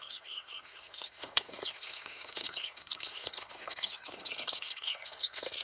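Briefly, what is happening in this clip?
Egg and bagel halves frying in butter in a nonstick pan, sizzling with an irregular stream of small crackling pops.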